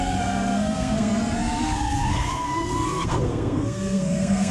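Four Xing Camo 2208 2450KV brushless motors on an FPV quadcopter whining. The pitch climbs slowly for about three seconds, then drops away suddenly as the quad rolls inverted, leaving a rush of air, and the whine picks up again near the end. Heard from the onboard camera.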